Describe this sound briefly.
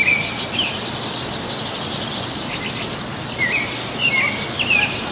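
Songbirds singing in a morning chorus.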